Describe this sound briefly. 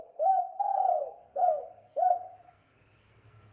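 Spotted dove (tekukur) cooing: five repeated phrases of several short, rising-and-falling coo notes each, separated by short pauses.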